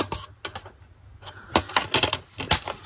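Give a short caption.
Plastic CD cases and discs being handled: a string of sharp, irregular clicks and taps.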